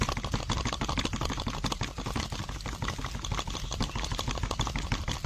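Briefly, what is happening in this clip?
Small motor of a home-made toy concrete mixer, switched on and running steadily with a fast, even clatter as the drum turns its wet sand mix.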